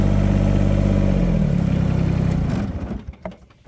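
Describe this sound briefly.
Compact tractor engine running at a steady speed.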